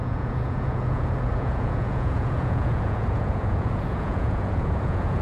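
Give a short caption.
Wind rushing over an onboard camera on a fixed-wing RC drone in flight, with the steady hum of its electric motor and propeller underneath.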